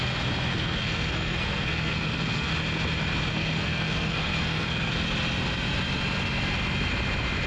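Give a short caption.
Sport motorcycle riding at speed on a racetrack: the engine runs at a fairly steady pitch that drifts slowly up and down, under a steady rush of wind on the fairing-mounted camera.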